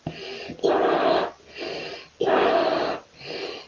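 A child blowing up a rubber balloon: a quick breath in, then a longer puff of air into the balloon, twice over.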